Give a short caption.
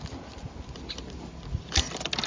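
Hand pruners snipping through a peach branch.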